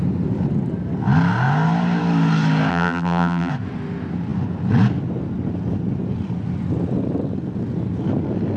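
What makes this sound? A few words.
truck engine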